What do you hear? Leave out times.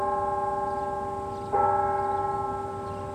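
Schulmerich carillon clock chimes ringing.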